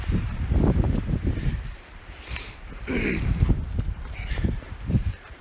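Wind gusting over the microphone in low rumbling bursts, with footsteps and brushing through ferns and undergrowth. A brief vocal sound about three seconds in.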